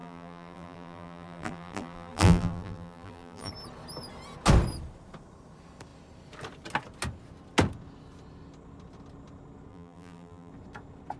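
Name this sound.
truck engine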